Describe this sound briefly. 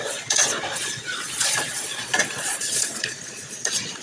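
Greens being handled in an aluminium cooking pot: irregular knocks and clicks of wooden chopsticks against the metal pot and rustling of the stalks as they are stirred.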